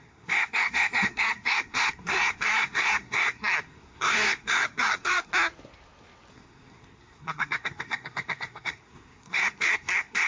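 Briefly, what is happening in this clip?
Mouth-blown duck call sounding loud, close quacks in runs: a few single spaced quacks.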